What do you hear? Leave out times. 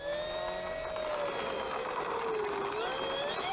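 Radio-controlled model P-47 Thunderbolt's motor and propeller spooling up for take-off.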